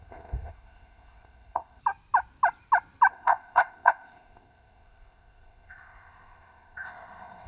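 Wild turkey yelping: a run of nine loud yelps at about four a second, each note dropping in pitch.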